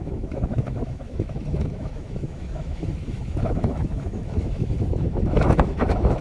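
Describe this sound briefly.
Bicycle rolling over a bumpy dirt track, heard from its wire basket: a low rumble of tyres and wind on the microphone.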